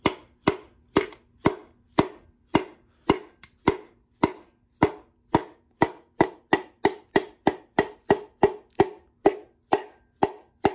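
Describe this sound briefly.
A Wiseco piston being tapped down through a band-type ring compressor into a cylinder bore of a 6.0 L LS engine block.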